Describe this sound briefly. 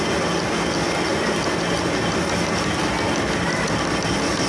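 Metal lathe running with a single-point tool bit cutting the turning steel end of a tractor trolley axle: a steady machine hum and cutting noise with a few faint ticks.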